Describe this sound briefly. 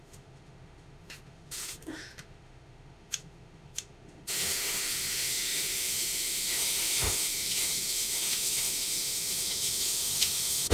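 A kitchen tap running into a basin in a stainless-steel sink.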